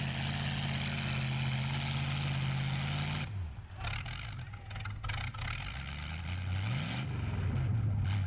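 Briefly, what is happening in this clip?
Lifted 4x4 mud truck's engine revving hard and rising and falling in pitch as it churns through a deep mud pit, with a loud hiss of spinning tires and flying mud.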